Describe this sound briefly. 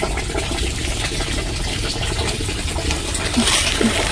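Water trickling and running steadily over waterlogged ground, with a few faint clicks and rustles scattered through it.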